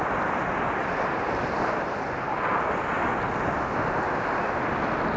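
Sea surf breaking on the shore: a continuous, muffled rush of waves with gentle swells in loudness.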